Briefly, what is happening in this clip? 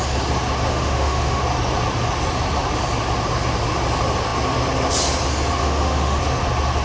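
Heritage diesel multiple unit running under power through a tunnel.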